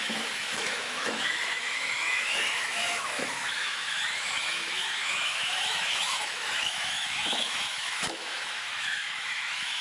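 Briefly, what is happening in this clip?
Radio-controlled model trucks racing on a concrete floor.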